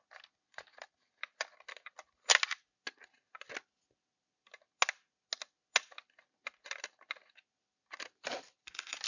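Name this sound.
plastic toy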